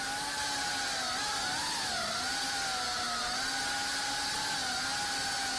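FPV quadcopter's electric motors and propellers whining close to the microphone, the pitch wavering up and down with throttle changes, over a steady rushing hiss.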